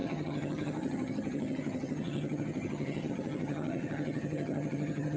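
Motorboat engine running steadily with a rapid, even beat, heard from aboard the boat.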